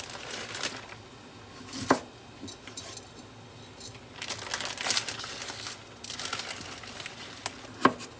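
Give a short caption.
Kitchen knife cutting cucumber and carrot into sticks on a cutting board.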